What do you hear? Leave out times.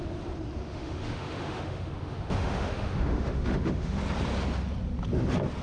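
Wind buffeting the microphone over small waves washing onto a sandy beach.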